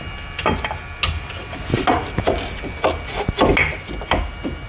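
Irregular clicks and knocks, about a dozen, as a Baer brake caliper with its pads is worked over a drilled and slotted rotor and seated on its mount.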